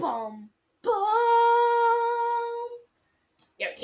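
A child's voice: a short falling vocal sound, then about a second in one steady hummed note held for about two seconds.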